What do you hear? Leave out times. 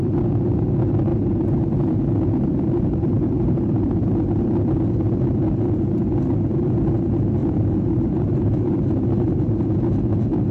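Steady cabin noise inside a jet airliner in flight: the low, even drone of the engines and the air rushing past the fuselage.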